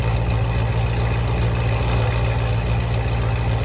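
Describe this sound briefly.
Chevrolet Corvette's 6.2-litre V8 idling steadily through a loud exhaust, heard from behind the tailpipes in a concrete parking garage.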